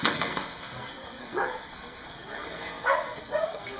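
Dog barking: three short barks, the last two close together, after a loud sharp noise just after the start.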